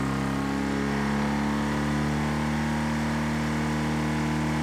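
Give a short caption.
Motocross motorcycle engine running under load with its rear wheel spinning on a homemade load stand, held at high throttle for carburettor mixture tuning.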